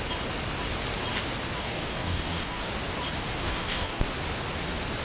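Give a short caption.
Night insects calling in a steady, high-pitched chorus.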